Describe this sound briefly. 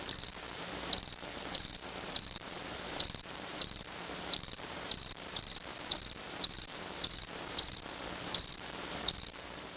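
A cricket chirping.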